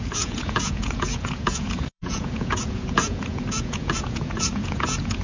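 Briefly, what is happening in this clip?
Cat licking water from the nozzle of a hand-held water bottle.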